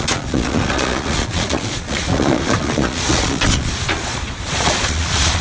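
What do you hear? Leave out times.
Scattered light clicks and knocks of a 5/16 nut driver and sheet-metal screws as screws are backed out of a Goodman electric air handler's metal cabinet panel.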